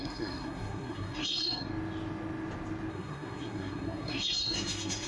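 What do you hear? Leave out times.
A flock of European goldfinches chirping.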